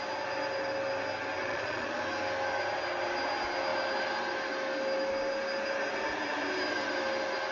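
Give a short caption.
Dyson DC01 upright vacuum cleaner running steadily with a high motor whine.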